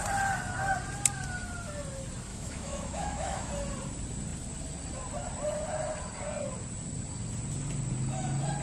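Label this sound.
bird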